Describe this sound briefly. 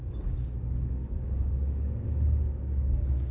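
Cabin sound of a 2005 New Flyer DE40LF diesel-electric hybrid bus running: a continuous low drivetrain rumble that swells and eases.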